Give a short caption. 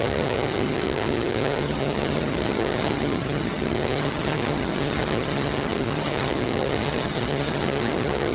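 Ski-Doo snowmobile running steadily along a trail at riding speed.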